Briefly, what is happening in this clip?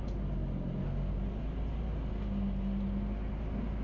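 City bus engine and road rumble heard from inside the bus as it drives, the engine note rising and falling with speed.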